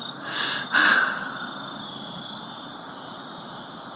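A person's breath: a soft intake about half a second in, then a sharp, louder exhale through the nose, like a sigh or snort, about a second in that quickly fades.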